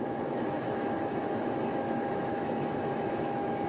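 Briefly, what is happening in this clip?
Hankyu Kyoto Line electric train running steadily at speed, heard from inside the leading car: a continuous rumble of wheels on rail with a steady whine that fades and comes back.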